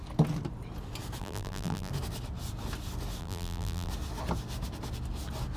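Stiff-bristled detailing brush scrubbing back and forth in quick strokes over a tire and wheel-well liner, agitating cleaner into burnt rubber residue, with one light knock about half a second in.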